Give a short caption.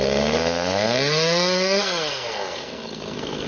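Gasoline chainsaw cutting along a spruce log. The engine revs up, holds under load in the wood and drops back again several times.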